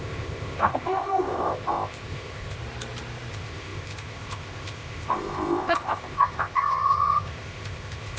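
Young Rhode Island Red and Barred Rock hens clucking in two short spells of calls, the second ending in a drawn-out rising note, over a steady low hum.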